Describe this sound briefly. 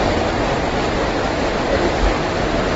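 Steady rushing noise of a waterfall.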